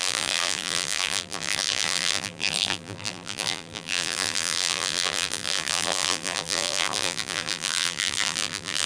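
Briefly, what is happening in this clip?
Trading cards rustling and sliding against one another as a stack is flipped through by hand, in quick crisp flurries.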